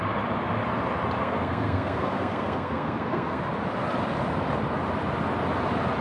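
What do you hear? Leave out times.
Steady road traffic noise.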